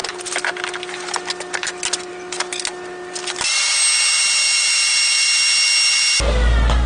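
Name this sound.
power tool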